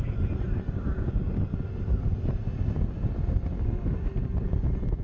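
Open ride car of Radiator Springs Racers running at speed along its track, a loud steady rumble mixed with wind rushing over the open car.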